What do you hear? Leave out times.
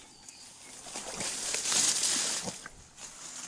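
Sloshing steps through shallow marsh water with dull thuds underfoot, and repeated swells of dry reeds rustling as they are pushed aside.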